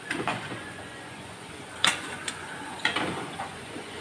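A few faint clicks and light knocks from a perforated stainless steel plate being handled, the sharpest about halfway through.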